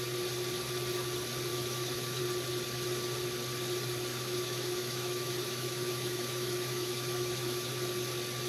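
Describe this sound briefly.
KitchenAid Multicooker stir tower motor running steadily with a constant hum, its paddle turning through a chunky mixture in the pot.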